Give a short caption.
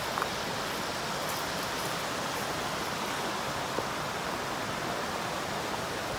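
Steady rush of flowing water from a shallow stream below a waterfall.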